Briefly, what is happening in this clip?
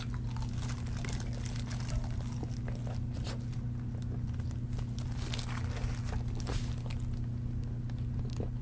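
Close-miked biting and chewing of crispy breaded fried chicken: a run of crackling crunches from the fried crust, with a few sharper crunches standing out, over a steady low hum.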